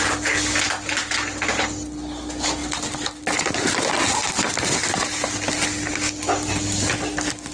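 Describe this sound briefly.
A metal spoon stirring sugar into milk in a stainless steel saucepan: irregular clicks and scrapes against the pot, over a steady low hum.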